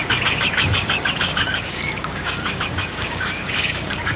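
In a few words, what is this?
bittern chicks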